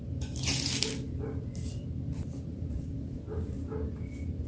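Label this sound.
spatula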